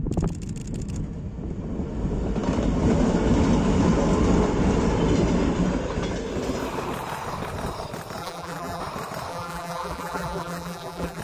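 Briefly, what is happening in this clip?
2M62U twin-section diesel locomotive, with its two-stroke diesel engines, passing close by at the head of a long passenger train.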